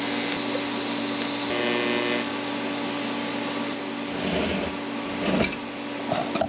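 TIG welding arc running steadily with a hiss over a low hum as a bead is laid around a fitting to seal it; the arc stops about four seconds in. A knock and a few clicks follow near the end as the part is handled in the vise.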